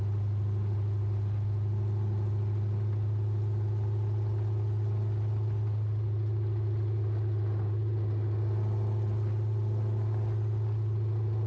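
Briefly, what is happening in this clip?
A car cruising at about 45–50 mph, heard from beneath the body: a steady low drone from the drivetrain and exhaust with tyre and road noise, holding an even pitch.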